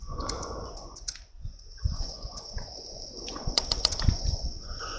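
Steady high-pitched trilling of night insects such as crickets, with a soft hiss beneath. Scattered light clicks come through, bunched past the middle.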